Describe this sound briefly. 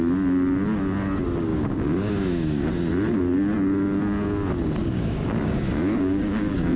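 Motocross bike engine heard from onboard, revving hard and dropping off over and over as the rider accelerates, shifts and rolls off over the jumps.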